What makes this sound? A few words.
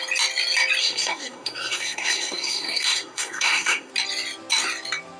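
spoon stirring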